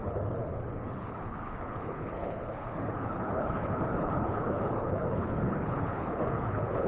Los Duranes, Albuquerque, NM, USA - Gabaldon Underpass
Interstate 40 neighborhood freeway underpass. Recorded on Tascam DR-100MKII; Fade in/out 1 min Audacity, all other sound unedited.
9 August 2016